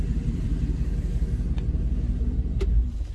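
Dodge A108 van's engine idling with a steady low exhaust rumble, not loud, then shutting off about two and a half seconds in, the sound dying away within about half a second.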